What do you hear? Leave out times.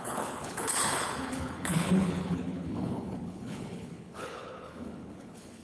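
Table tennis ball striking hard surfaces.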